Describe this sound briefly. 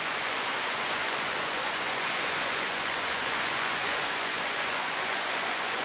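Rain falling steadily: an even hiss that holds the same level throughout, with no breaks or single louder drops.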